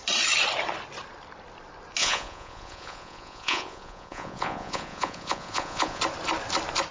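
A metal spoon stirs chunks of meat in a cast-iron cauldron, with one sharp clank of the spoon against the pot about three and a half seconds in. Then a knife chops on a wooden cutting board, about four quick strokes a second for a couple of seconds.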